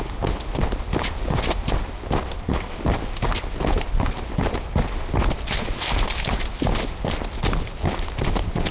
Running, on path through forest, dirt ground, leaves, footsteps, NOTL, 2011
On dirt path with leaves in forest, running, Niagara-on-the-Lake (2011). Sony M10.
footsteps, forest, running